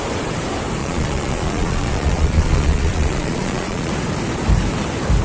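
A burning Dussehra effigy: the firecrackers packed inside it and its flames make a dense, steady hiss of crackling, with a few low thumps about four and a half seconds in.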